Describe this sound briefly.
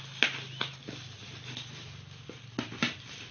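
Plastic wrapping crinkling and rustling as it is cut with scissors and pulled off a boxed polisher, with many irregular sharp clicks and crackles.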